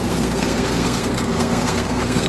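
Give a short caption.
Paper sandwich wrapper crinkling and rustling as it is handled and folded open, over a steady background hum.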